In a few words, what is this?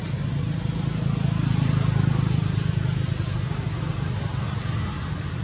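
vehicle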